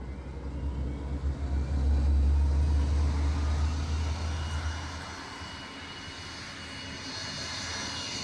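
Jet airliner take-off sound accompanying a model airliner's take-off at a model airport. A deep engine rumble swells and peaks in the first half, then gives way to a high jet whine whose pitch falls near the end.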